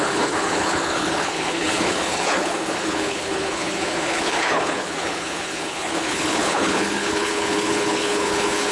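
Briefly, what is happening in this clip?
Diesel engines of a Hitachi hydraulic excavator and a small dump truck running.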